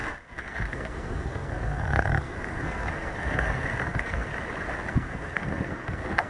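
Water sloshing and splashing around a kayak, picked up close to the waterline, with wind rumbling on the microphone and a few short sharp splashes.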